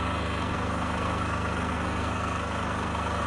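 An engine idling with a steady, even low drone.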